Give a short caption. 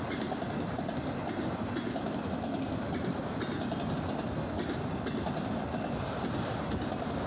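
Freight train of autorack cars rolling past at close range: a steady, loud rumble of steel wheels on the rails.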